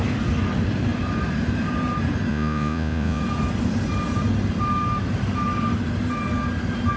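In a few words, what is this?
freight train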